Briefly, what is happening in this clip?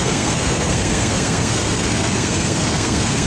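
Hurricane wind blowing through leafy trees: a steady rushing noise that swells slightly now and then.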